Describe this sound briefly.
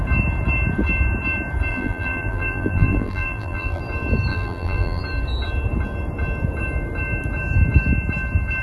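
Railroad grade-crossing warning bells ringing continuously, heard as a steady multi-note ring, likely set off by an approaching Metra train. Wind buffets the microphone with a low, gusty rumble throughout.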